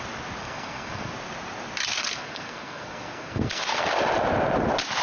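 A shotgun fires twice, a little over a second apart, at a thrown clay target. A loud rushing noise follows the first shot.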